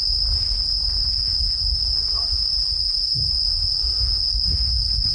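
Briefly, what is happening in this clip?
Insects chirring in one steady high-pitched trill.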